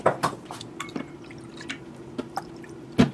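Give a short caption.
Dishes and glassware being handled: scattered knocks and clinks.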